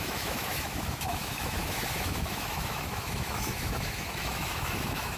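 Small waves washing and breaking on a pebbly shore, with wind buffeting the microphone in a steady low rumble.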